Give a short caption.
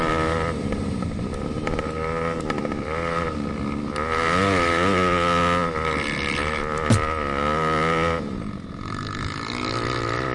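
Pit bike engine revving up and down over and over as the rider accelerates and backs off through the course, heard close from onboard.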